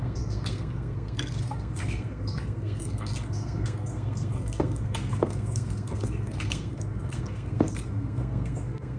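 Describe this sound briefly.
A person eating rice and curry, with close, wet chewing, smacking and squishing sounds and many small irregular clicks, over a steady low hum.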